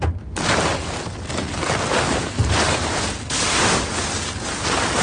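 Clear plastic bags rustling and crinkling loudly as hands rummage through and push them aside, starting just under half a second in and going on in uneven surges.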